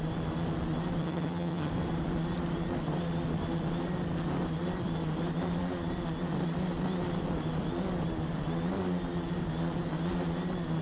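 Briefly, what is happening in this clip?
Quadcopter's four MultiStar 2212 920kv brushless motors spinning 10x4.5 propellers, heard through the camera bolted to the frame: a loud, steady buzzing drone with a strong low hum.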